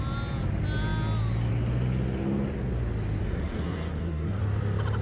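Yamaha R3's parallel-twin engine idling steadily through an open aftermarket muffler. Two short high chirps sound near the start, and a few clicks sound near the end.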